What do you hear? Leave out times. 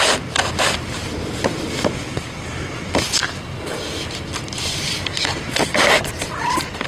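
Domestic barn cat meowing now and then amid rustling, scuffing and a few sharp knocks.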